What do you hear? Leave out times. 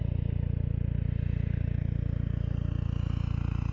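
Aircraft passing low overhead.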